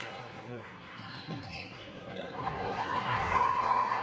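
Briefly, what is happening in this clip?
Basketball bouncing on a hardwood gym floor during play, heard as a series of sharp knocks.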